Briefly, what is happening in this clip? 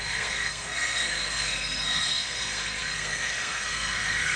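Table saw rip-cutting a wood board lengthwise into an inch-and-a-half strip. The motor runs.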